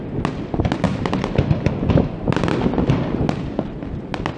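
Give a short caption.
Fireworks display.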